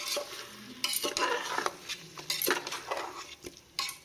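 A metal spoon stirring chicken and curd masala in an aluminium pressure cooker, scraping and clinking against the pot at irregular moments, with the food sizzling under it.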